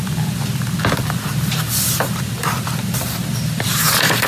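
Pages of a hardcover picture book being handled and turned: a soft click about a second in, then a short flurry of paper rustles and clicks near the end, over a steady low room hum.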